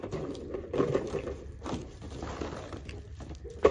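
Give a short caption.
A puppy chewing and tugging at a piece of crinkly plastic.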